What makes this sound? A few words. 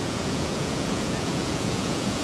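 ocean waves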